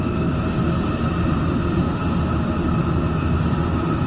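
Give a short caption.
Running noise of an N700-series Shinkansen car heard inside the door vestibule: a steady rumble of wheels and running gear with a steady high whine over it.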